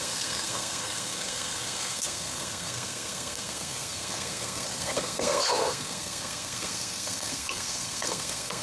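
Onion, tomato and eggplant sizzling steadily in oil in a frying pan while dried anchovies are stirred in with a wooden spatula, which gives one louder scrape a little past the middle and a few light knocks on the pan near the end.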